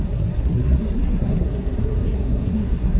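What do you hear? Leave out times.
Wind rumbling on the microphone over the faint steady drone of an electric RC model plane's brushless motor and propeller in flight.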